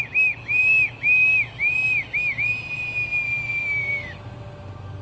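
Boatswain's call (bosun's pipe) being piped: a run of short, shrill rising-and-falling notes, then one long held note that drops away and stops about four seconds in.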